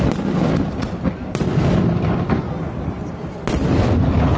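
Aerial firework shells bursting: three loud sharp bangs among smaller pops, the loudest a little before the end, over a continuous low rumble of reports.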